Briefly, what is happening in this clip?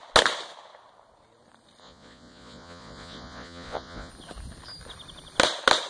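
Pistol shots.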